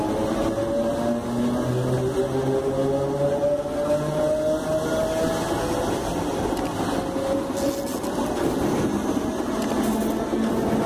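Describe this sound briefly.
CPTM Série 1700 electric multiple unit departing, with a steady rumble of wheels on rails.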